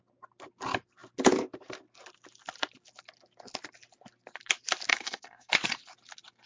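A cardboard trading-card box being slit open with a box cutter and its cardboard torn open by hand: a run of irregular ripping and crinkling, loudest about a second in and again around four and a half to five and a half seconds in.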